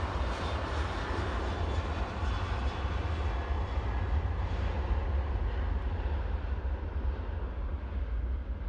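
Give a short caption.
SAS Boeing 737's twin jet engines at full takeoff thrust, a loud low rumble with jet roar as the airliner rolls down the runway and lifts off.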